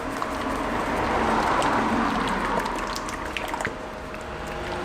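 Engine oil pouring from a bottle into an engine's oil filler, a steady gushing pour with small splashy clicks that swells about a second in and eases near the end.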